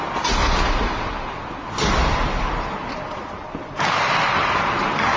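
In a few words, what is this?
rink boards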